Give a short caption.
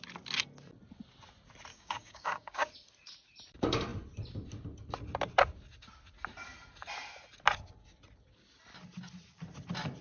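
Metal clinks, knocks and rattles of an old electric cut-off saw being taken apart by hand: tools on screws and housing parts being lifted and set down.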